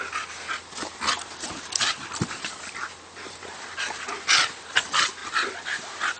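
A German Shepherd and a Staffordshire Bull Terrier play-fighting in a sand pit: a dog panting, with paws scuffing and kicking through the sand in short, uneven scrapes.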